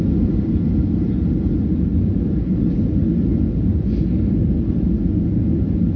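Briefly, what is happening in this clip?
Loud, steady low roar inside the cabin of a Boeing 737-800 on its landing roll.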